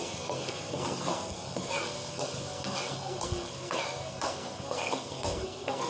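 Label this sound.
frying eggs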